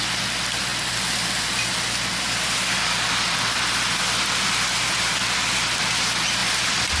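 Noodles and soy–teriyaki sauce sizzling on a hot Blackstone flat-top griddle: a steady hiss as the poured sauce hits the hot steel.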